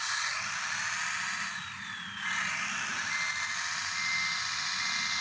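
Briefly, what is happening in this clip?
Radio-controlled Wedico model wheel loader working.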